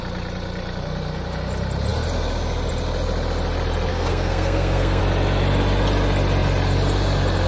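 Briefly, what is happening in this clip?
New Holland Simba 30 mini tractor's diesel engine running steadily under load while it drags a tine cultivator through dry soil.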